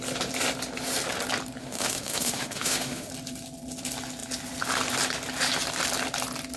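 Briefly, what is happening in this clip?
A mail package being torn open and unpacked by hand: the packaging crinkles irregularly, with scattered louder handling noises.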